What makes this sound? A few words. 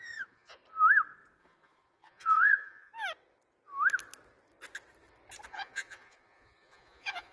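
parakeet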